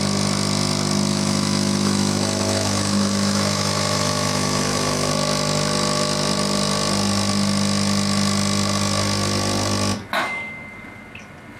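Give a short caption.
Sage (Breville) Oracle Touch espresso machine's pump running steadily while it pulls an espresso shot. The pump hums evenly.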